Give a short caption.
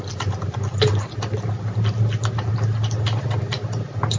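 Close-up chewing and biting of chewy rice cakes in spicy sauce, with soft wet mouth sounds and scattered small clicks, over a faint steady low hum.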